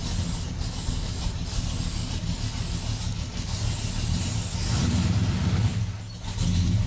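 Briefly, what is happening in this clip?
Classic Pontiac's engine running, heard from behind the car at the exhaust as a steady low rumble.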